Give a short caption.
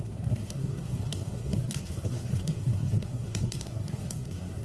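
Wood logs burning in a fireplace.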